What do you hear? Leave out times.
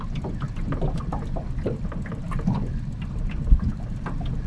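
Small aluminum boat drifting on a lake: a steady low wash of water against the hull, with many light knocks and clicks from gear being handled in the boat.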